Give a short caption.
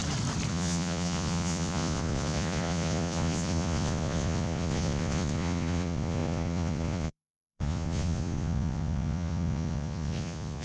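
Wind buffeting the microphone.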